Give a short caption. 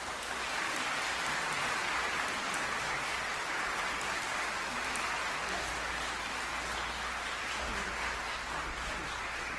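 Concert hall audience applauding, starting right as the final chord of the choir piece dies away.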